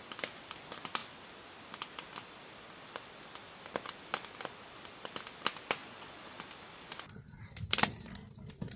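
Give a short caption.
Campfire crackling and popping, sharp irregular snaps over a low rumble of burning wood.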